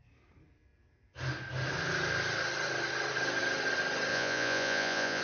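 A loud, steady mechanical noise starts abruptly about a second in: a hiss spread across the range with a held whine and a low hum under it. It drops away near the end.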